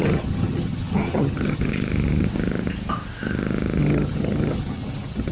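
Exotic shorthair kitten purring faintly in its sleep, a low rumble that comes in stretches of about a second with short breaks between them.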